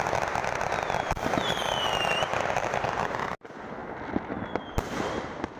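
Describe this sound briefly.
Fireworks going off in a dense, continuous barrage of crackling and popping, with a few short falling whistles.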